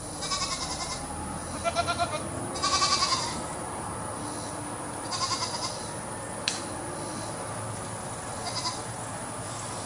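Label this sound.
goat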